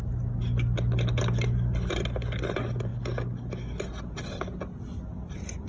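Small plastic pieces of a Peppa Pig house playset clicking and tapping against its plastic base as they are moved and set in place: a scatter of light clicks, one sharper than the rest about two and a half seconds in. A low steady hum runs underneath and fades out about halfway.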